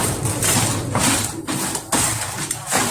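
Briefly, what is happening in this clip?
Wooden spoon stirring raw pumpkin seeds, sunflower seeds and chopped nuts across an aluminium baking pan on a gas burner.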